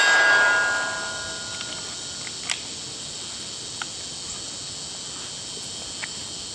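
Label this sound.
gunshot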